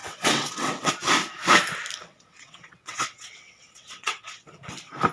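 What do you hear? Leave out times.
Packing tape being picked at and peeled off a cardboard parcel.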